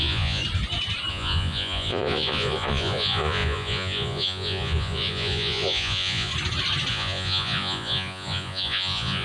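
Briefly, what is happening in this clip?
Birds chirping, with scattered small clicks and taps as plastic PVC pieces are handled and fitted together on a wooden table.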